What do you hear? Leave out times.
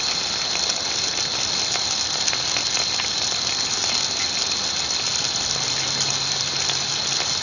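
Steady fizzing hiss of fine bubbles streaming in water around a submerged copper pipe ring, with faint scattered ticks.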